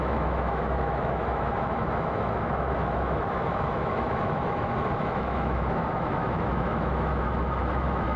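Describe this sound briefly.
Steady rush of airflow inside the cockpit of a Schweizer 2-33 training glider under aerotow, with a low rumble that comes and goes.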